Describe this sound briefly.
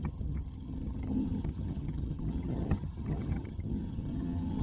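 Dirt bike engine revving up and down as it climbs over rock, with clatter and knocks from the bike bouncing over the rough surface.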